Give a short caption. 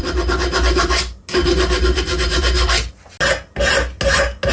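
Hand file rasping across a metal locomotive wheel casting clamped in a vice, cleaning off the casting flash.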